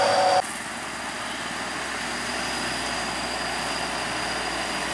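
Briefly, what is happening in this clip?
Heavy diesel truck engines labouring up a steep grade.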